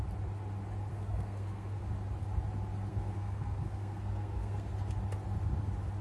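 A steady low hum, with a few faint small clicks from wire leads and a clip being handled.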